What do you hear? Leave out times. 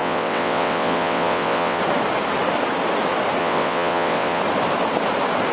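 Flash-flood water rushing over a rocky streambed: a loud, steady rush with no break.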